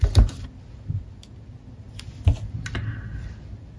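Light, scattered clicks and taps, about seven in four seconds, from hands pulling and tearing a short strip off a roll of double-sided tear-and-tape adhesive.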